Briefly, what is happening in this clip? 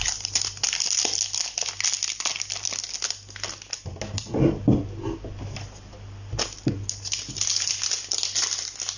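Foil booster pack wrapper crinkling and tearing as a pack of trading cards is opened, in three long bouts with quieter gaps.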